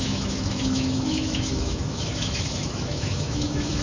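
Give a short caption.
Water running from a sink tap and splashing over bare feet as they are rinsed at the sink.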